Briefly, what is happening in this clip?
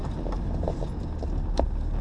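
4x4 engine running low and steady as the vehicle crawls along a muddy, rutted track, with frequent knocks and rattles as it lurches over the ruts.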